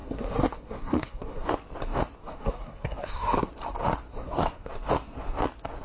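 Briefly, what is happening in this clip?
Refrozen freezer frost ice being bitten and chewed close to the microphone: a dense run of crisp crunches and crackles.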